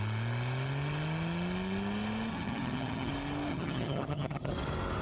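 Porsche 991.2 Carrera 4S twin-turbo 3.0-litre flat-six, breathing through a Fi valvetronic exhaust with catless downpipes, accelerating: the exhaust note climbs steadily in pitch. About four seconds in it turns rough and uneven.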